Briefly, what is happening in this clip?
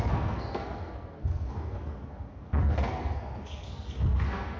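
A squash rally.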